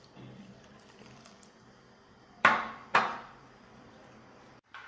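Two sharp knocks about half a second apart, a little past halfway, over faint background noise.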